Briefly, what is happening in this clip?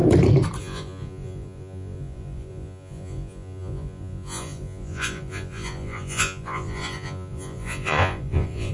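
Workbench handling sounds: hand tools such as pliers and a soldering iron picked up and set down on a wooden bench, and a plastic project box moved about, giving scattered clicks and knocks.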